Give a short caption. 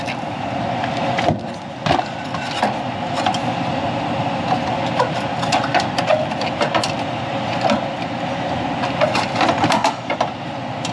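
A cordless driver and hands at work on a furnace's inducer fan motor housing: repeated clicks and knocks, and several short bursts of noise, over a steady hum.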